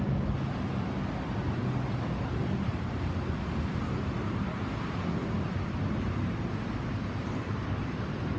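Steady, distant low rumble of an Airbus A320-216's CFM56 jet engines passing high overhead, blended with street traffic noise.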